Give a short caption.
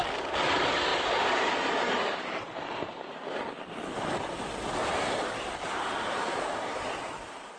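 Skis scraping over hard-packed snow in a series of turns, with wind noise on the microphone.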